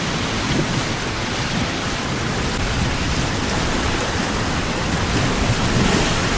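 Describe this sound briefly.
Wind blowing: a steady rushing noise with irregular low rumbles and buffeting.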